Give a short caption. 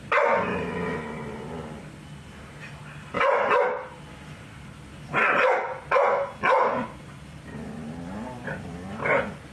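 Dog barking at balloons in uneven bursts: about nine loud barks, some single and some in quick pairs, with the first two drawn out.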